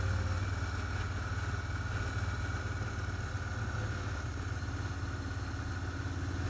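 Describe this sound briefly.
Motorcycle engine running steadily while riding at road speed, with road and wind noise.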